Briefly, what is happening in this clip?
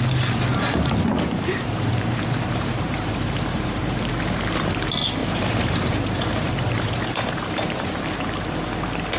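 Banana fritters deep-frying in hot oil in a metal wok, a steady sizzle. Scattered clinks and scrapes come from a steel slotted ladle against the wok as the fritters are turned and lifted out.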